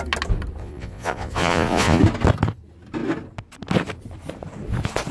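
Close handling noise of rustling, scraping and clicking, with a louder scuffing stretch about one and a half seconds in. A low hum stops at about the same point.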